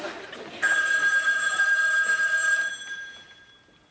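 Telephone ringing: one ring lasting about two seconds, starting about a second in and fading out near the end.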